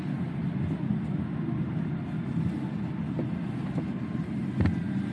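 Steady low rumble of a parked airliner's cabin air system during boarding, with a single knock about four and a half seconds in.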